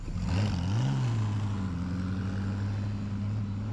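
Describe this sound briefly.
Bugatti Type 35B replica's straight-eight racing engine, revs climbing and falling repeatedly as it is driven and throttled.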